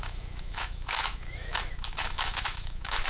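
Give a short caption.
YJ GuanLong 3x3 speedcube being turned rapidly by hand: a quick, irregular run of plastic clicks and clacks as the layers snap round.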